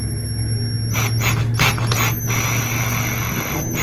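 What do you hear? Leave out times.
Cordless drill with a 7/32-inch twist bit drilling out the screw holes of a plastic 40 mm fan frame.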